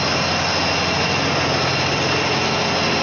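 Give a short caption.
Olive oil mill machinery running steadily.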